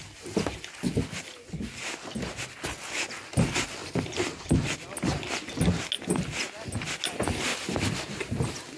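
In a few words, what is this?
footsteps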